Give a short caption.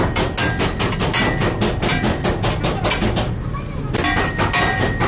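Rapid, repeated metal-on-metal hammering on a car bumper's mounting bracket while a marker rod is fitted, with a couple of short pauses.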